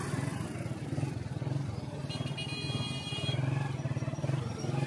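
Motorcycle engine running steadily at low speed in slow traffic. A brief high steady tone sounds about two and a half seconds in and lasts about a second.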